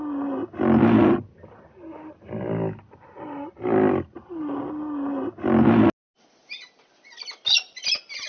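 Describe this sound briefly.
Three wild animals in turn.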